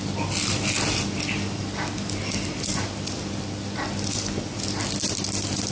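A fingertip pressing star-shaped glitter sequins into a disc of soft white clay slime: faint crackles and small clicks, coming thick and fast near the end.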